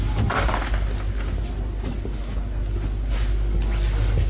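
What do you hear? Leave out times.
Grocery shop ambience: a steady low hum.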